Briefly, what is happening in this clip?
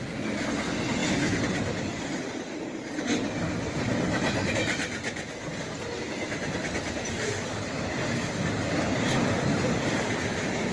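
Norfolk Southern double-stack intermodal freight train rolling past: a steady rumble and rattle of steel wheels on the rail, with clickety-clack and scattered clanks from the container cars.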